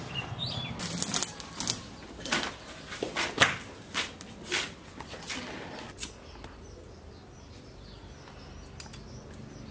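Hands snapping stems and tearing leaves off a bunch of dulfi shak greens, a quick run of crisp snaps and rustles, then a quieter stretch; the sound cuts out abruptly near the end.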